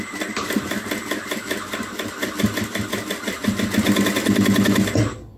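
Electric sewing machine running, stitching a seam in curtain fabric with a fast, even run of needle strokes that gets louder about four seconds in. The machine stops after about five seconds, and a short, loud noise follows just before the end.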